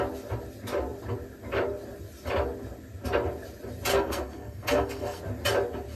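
Siemens iQ700 front-loading washing machine running its smartFinish steam cycle: a steady low hum from the turning drum, with sharp knocks and clicks roughly once a second as the laundry tumbles and drops.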